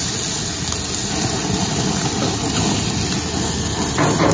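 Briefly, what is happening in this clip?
Baby octopus sizzling on the grate of a gas barbecue grill.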